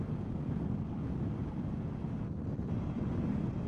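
Steady wind and road rumble of a Can-Am Spyder three-wheeled motorcycle riding along, the engine's drone buried under wind buffeting the microphone.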